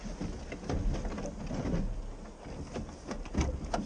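Wind rumbling on the microphone, with scattered knocks and rustling from gear being handled in the boat.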